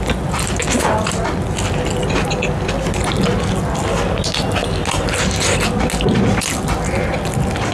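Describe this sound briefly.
Close-miked eating sounds: chewing a saucy chilli momo, with many wet mouth clicks and smacks.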